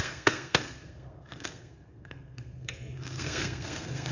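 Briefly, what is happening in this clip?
Plastic snack packaging crinkling and rustling as it is handled.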